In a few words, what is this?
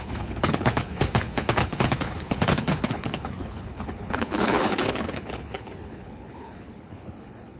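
fireworks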